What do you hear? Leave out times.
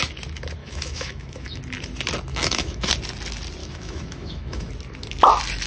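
Plastic bubble-wrap mailer crinkling and tearing as it is opened by hand, with a few sharp pops.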